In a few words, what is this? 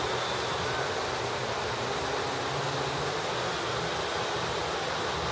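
wind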